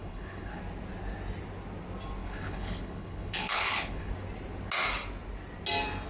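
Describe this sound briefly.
Metal ladle clanking and scraping against a stainless steel pot while mixing rice: about six sharp clanks at uneven intervals, with a softer scrape in between.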